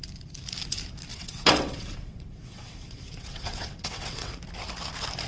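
Thin plastic crinkling and rustling as small clear packets of diamond painting drills are picked up and handled, with one sharper crackle a little under two seconds in.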